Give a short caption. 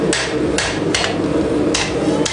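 Hand-forging red-hot rebar steel with a hammer on a Cavalry anvil.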